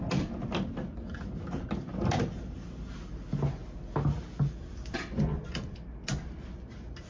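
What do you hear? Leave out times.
Irregular small clicks and taps of plastic and wiring being handled at a wall switch box, with the snap of a light switch rocker being pressed.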